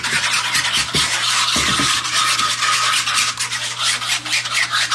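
Eggs being beaten with a small stainless steel whisk in a shallow tray: a quick, unbroken run of scraping and clicking strokes against the tray bottom.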